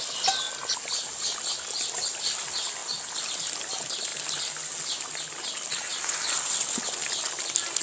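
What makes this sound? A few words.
simmering curry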